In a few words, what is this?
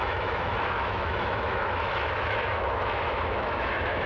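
aircraft engine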